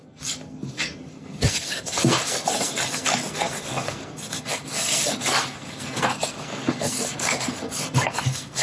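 Rubbing and scrubbing on the black plastic top of a Kodak Instamatic 300 camera as it is cleaned and polished with plastic-restoring compound: a scratchy rub, quieter at first and louder from about one and a half seconds in, with small clicks and knocks.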